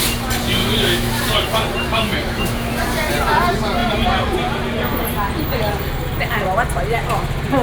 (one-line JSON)
{"title": "虎尾第一零售市場, Huwei Township - Walking in the market", "date": "2017-03-03 09:56:00", "description": "Walking in the market", "latitude": "23.71", "longitude": "120.44", "altitude": "33", "timezone": "Asia/Taipei"}